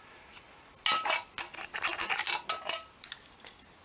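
Light metallic clinks and scrapes of a small steel tool working the loose needle rollers (pins) out of a bearing down inside an OMC Cobra sterndrive lower-unit housing. The clinks come in a cluster from about a second in to past three seconds, then die away.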